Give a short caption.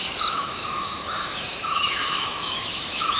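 A chorus of insects, crickets among them, calling in rapid repeated pulses at several pitches at once. A few short falling whistles from birds cut through it now and then.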